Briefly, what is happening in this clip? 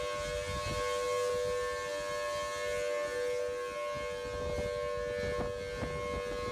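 Federal Signal Thunderbolt 1000BT outdoor warning siren sounding a loud, steady tone made of two pitches held together.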